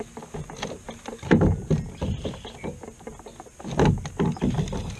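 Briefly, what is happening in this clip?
Knocks, bumps and rustling of handling against the plastic hull of an Ascend FS128T fishing kayak while a walleye is unhooked at its side, with three louder bouts of thumping.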